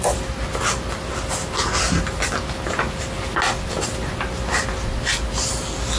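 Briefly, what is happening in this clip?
Foil sheet-mask pouch being handled and torn open: scattered sharp crinkles and clicks, quiet overall.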